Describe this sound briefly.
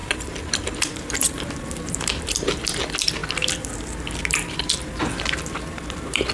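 A person chewing and biting food close to the microphone, with many short, sharp mouth clicks at an uneven pace.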